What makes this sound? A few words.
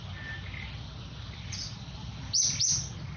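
bird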